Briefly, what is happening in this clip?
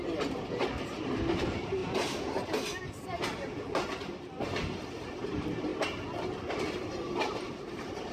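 Passenger coach of the Karakoram Express rolling slowly into a station, heard from its open door: a steady rumble with irregular clicks of the wheels over the rails, slowing as the train draws up to a stop.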